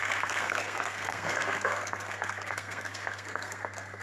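Audience applauding, many hands clapping at once, strongest at first and slowly thinning out.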